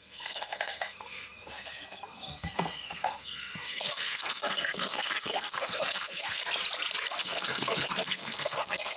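Water poured from a plastic bottle into a steel bowl of lassi: a few light handling clicks, then a steady splashing pour that starts about four seconds in.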